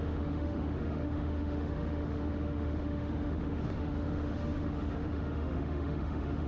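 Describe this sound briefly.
Heavy diesel engine of earthmoving equipment running hard and steadily.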